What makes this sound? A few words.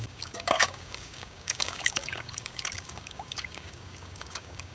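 wok stirring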